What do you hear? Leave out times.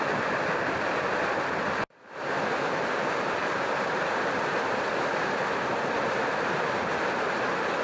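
Steady, loud rushing water noise.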